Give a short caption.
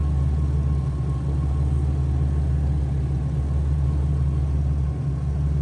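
Chevy Venture's 3.4-litre V6 idling steadily, warmed up to temperature for bleeding air from the cooling system.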